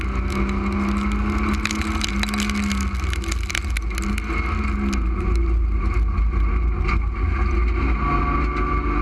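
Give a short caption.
Street stock race car's engine heard from inside its stripped-out cabin at race pace, its revs rising and falling through the laps over a heavy low rumble.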